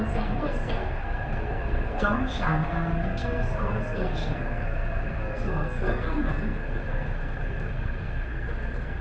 Orange Line (Taipei Metro) - Mother and child
from Zhongshan Elementary School Station to Zhongxiao Xinsheng Station, Sony PCM D50 + Soundman OKM II
信義區, 台北市 (Taipei City), 中華民國, July 2013